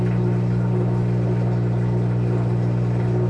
Sound effects > Objects / House appliances
Washer Machine 01
I placed my Zoom H4N multitrack recorder on a surface near my washer machine while it was operating. Then used Audacity to normalize the audio. What is heard in this upload are the results.